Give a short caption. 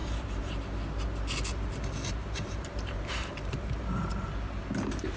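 Metal tweezers scraping and tapping around the edge of an opened iPhone 7 Plus frame: scattered small clicks and scratches.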